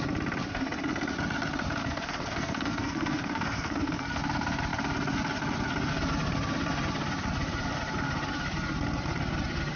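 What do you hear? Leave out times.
Single-cylinder diesel engine of a two-wheel walking tractor running steadily under load as its cage wheels churn a flooded rice paddy.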